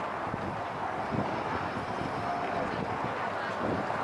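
Steady outdoor background noise with a few faint soft thuds, from a horse cantering on a sand arena.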